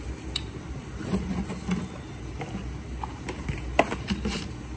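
Hands handling a small plastic hardware wallet and its cardboard and plastic-wrapped packaging: scattered light clicks and taps with soft rustling, over a faint low hum.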